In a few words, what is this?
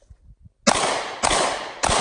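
pistol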